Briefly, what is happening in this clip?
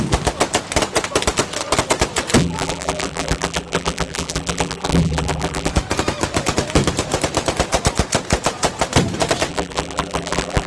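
Batteria bolognese ground firework display: a dense, rapid crackle of firecrackers going off one after another without a break.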